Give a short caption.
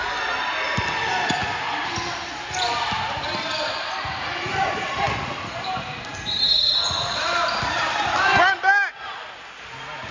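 A basketball being dribbled on a gym court, with sneaker squeaks and the voices of players and spectators echoing in the large hall.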